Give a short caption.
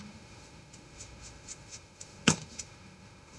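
Light clicks and small handling noises as the metal plug on a microphone cable is worked open with a small screwdriver.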